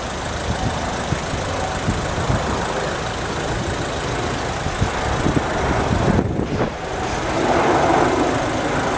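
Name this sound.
ambient noise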